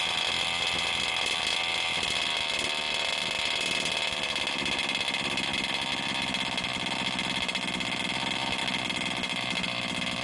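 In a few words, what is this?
RC engine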